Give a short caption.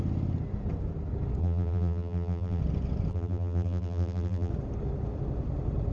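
Indian Chieftain motorcycle's V-twin engine running while the bike is ridden along a road.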